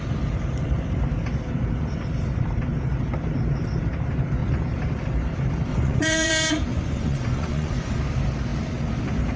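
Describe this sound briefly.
Car driving on a narrow road, heard from inside the cabin: a steady low engine and tyre rumble.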